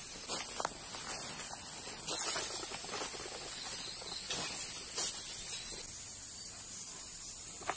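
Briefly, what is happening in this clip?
Insects, cicada- or cricket-like, shrilling steadily on one high note.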